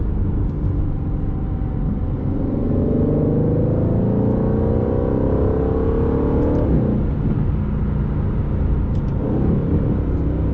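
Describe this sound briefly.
Aston Martin Vantage's 4.0-litre twin-turbo V8 engine and exhaust driving under load, a steady low running note with several rising climbs in pitch as the car accelerates.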